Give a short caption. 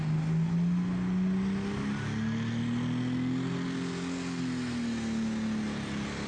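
Hot farm pulling tractor's diesel engine at full throttle during a pull.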